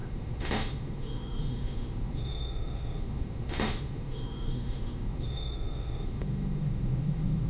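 A camera shutter fires twice, about three seconds apart, with the Yongnuo YN-560III speedlights flashing. After each shot comes a high-pitched whine in two spells as the flashes recharge. A short beep sounds right at the start.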